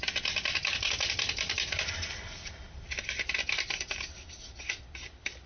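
Rapid scrubbing strokes cleaning dust off a plastic laptop memory cover panel: one run of about two and a half seconds, a second shorter run, then a few scattered clicks.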